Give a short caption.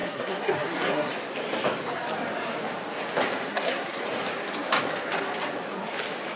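Indistinct murmur of audience voices in a hall, with shuffling, footsteps and a few scattered knocks as band members move and settle on stage.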